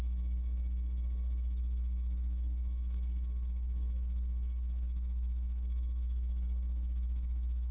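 A loud, steady, low electrical hum with a ladder of evenly spaced overtones, and a single faint click about three seconds in.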